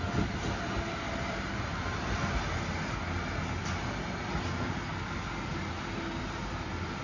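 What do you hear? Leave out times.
The inflatable costume's built-in blower fan running steadily, a continuous whir with a low rumble.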